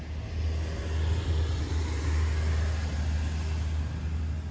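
Street traffic noise: a vehicle passing, its sound swelling about a second in and fading near the end, over a steady low rumble.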